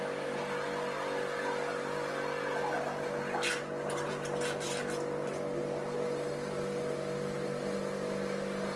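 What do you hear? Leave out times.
Drain-clearing machine running steadily with its hose worked down a toilet bowl: a motor tone over a rushing noise.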